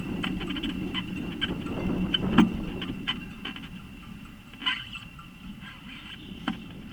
woudsend: marina - the city, the country & me: lifebuoy box
stormy day (force 7-8), contact mic on lifebuoy box
the city, the country & me: june 13, 2013